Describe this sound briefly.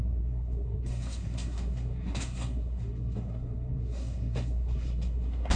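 Kitchen cupboard and items on the counter being handled.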